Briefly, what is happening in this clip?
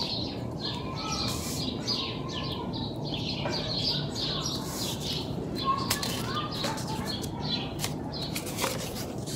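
Small paper picture cards set down one by one on a cloth-covered table, giving faint taps and slides, with faint bird chirps in the background.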